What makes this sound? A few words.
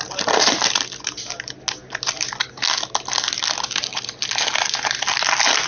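card pack wrapper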